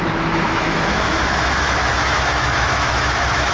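Kominato Railway diesel railcar approaching, its diesel engine a low, pulsing rumble that grows gradually louder.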